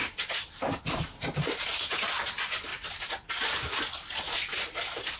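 Paper cupcake cases rustling and crinkling in the hands as a cupcake is worked out of its liner: a faint, irregular crackle of small clicks.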